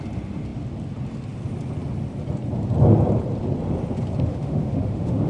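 Thunder rumbling low, swelling to a loud peak about three seconds in and then rolling on.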